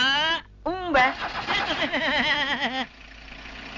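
Voices talking, several overlapping, then about three seconds in a vintage open-top car's engine starting and running.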